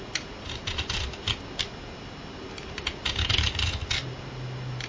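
Tapered diamond rod of a Smith's Pocket Pal PP1 sharpener being pushed and rolled through the serrations of a knife blade: irregular light clicks and scrapes, with a denser run of them about three seconds in. A low steady hum comes in near the end.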